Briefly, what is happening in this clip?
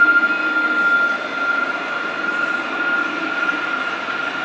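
Tram moving past along the platform and away, running with a steady high-pitched whine over a low rumble.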